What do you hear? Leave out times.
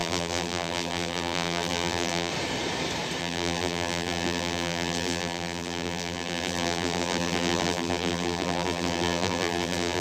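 Howrah Gitanjali Express passenger train passing close by at speed: a continuous rush of wheel-on-rail noise with a clickety-clack from the coaches' wheels over the rail joints, swelling and easing slightly as the coaches go by.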